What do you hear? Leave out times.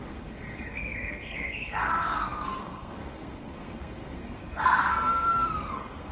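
Red fox calling.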